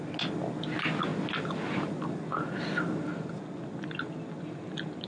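A person chewing a mouthful of hot chicken wing: faint, irregular wet mouth clicks and smacks.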